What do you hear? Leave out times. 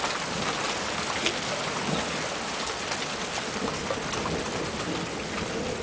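Steady heavy rain falling.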